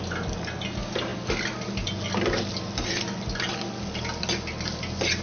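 Chorizo frying in hot oil in a stainless steel pan while a long-handled metal spoon stirs it, with irregular clicks and scrapes of the spoon against the pan over the sizzle.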